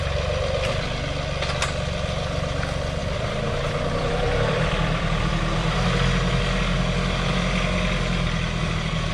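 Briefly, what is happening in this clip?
A John Deere 2038R compact tractor's three-cylinder diesel engine runs steadily.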